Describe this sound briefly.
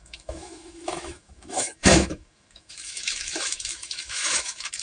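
Bubble wrap and plastic packaging rustling and crinkling as it is handled and drawn out of a cardboard box.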